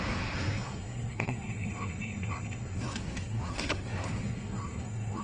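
Outdoor ambience with animal calls: a steady hiss that stops about half a second in, a quick run of high chirps about a second in, and a soft short call repeating about twice a second. A few light knocks and rustles come as the snared squirrel struggles at its stake.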